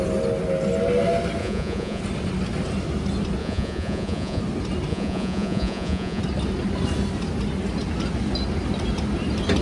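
NG129, a Garratt narrow-gauge steam locomotive, sounding its chime whistle, a steady chord of several tones that cuts off about a second in. This is followed by the steady rumble of narrow-gauge carriage wheels passing on the track, with a sharp clank just before the end.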